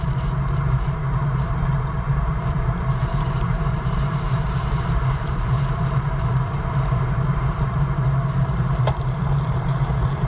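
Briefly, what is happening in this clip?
Wind buffeting a handlebar-mounted camera's microphone on a road bike descending at speed, mixed with tyre noise on asphalt: a loud, steady, low rushing.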